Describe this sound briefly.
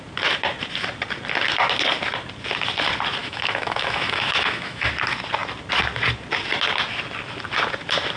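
Small packaging pouches crinkling as they are handled and pulled open, in irregular sharp crackles.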